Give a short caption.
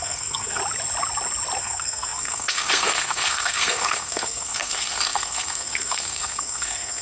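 Shallow stream trickling steadily over pebbles.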